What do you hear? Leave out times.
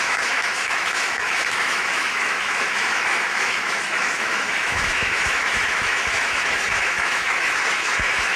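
Audience applauding steadily.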